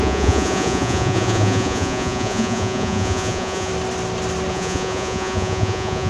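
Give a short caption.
Alexander Dennis Enviro200 bus's diesel engine and automatic gearbox heard from inside the passenger saloon.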